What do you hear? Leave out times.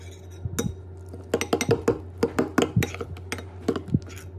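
Metal spoon stirring thick pancake batter in a glass bowl, with quick, irregular clinks and scrapes against the glass.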